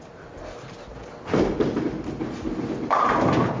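A six-pound bowling ball rolling down a wooden lane, starting about one and a half seconds in, then bowling pins clattering about three seconds in.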